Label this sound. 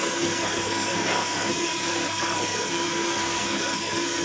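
scissors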